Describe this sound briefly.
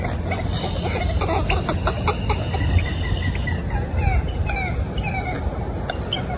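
A bird calling in a quick series of short notes, several sliding down in pitch, over a low rumble of wind on the microphone.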